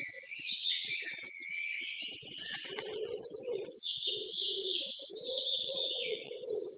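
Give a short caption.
A chorus of small birds chirping and twittering in quick, high, overlapping phrases.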